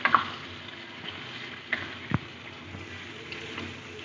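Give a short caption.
Chicken curry sizzling in a non-stick wok, just topped up with water for the gravy, as it is stirred with a slotted spoon, with several sharp knocks of the spoon against the pan.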